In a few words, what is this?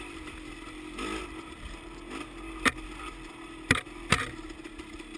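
dirt bike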